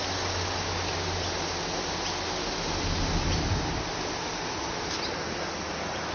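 Water spraying from a garden hose nozzle in a steady hiss, with a steady high-pitched drone of insects above it.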